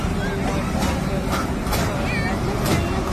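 Fairground ambience from kiddie rides in motion: a steady low rumble with scattered clacks and people's voices, and a brief warbling tone about halfway through.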